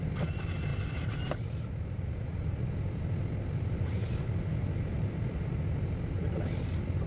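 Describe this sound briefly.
Airbus A320 cockpit noise while taxiing: a steady low rumble from the idling engines and rolling aircraft.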